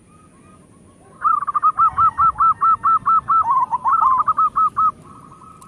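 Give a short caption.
Zebra doves (perkutut) cooing.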